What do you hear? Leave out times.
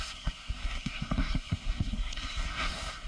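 Kayak paddling heard from a camera on the hull: irregular muffled low thumps and knocks as the double-bladed paddle strokes and bumps against the plastic kayak.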